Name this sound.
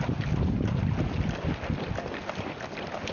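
footsteps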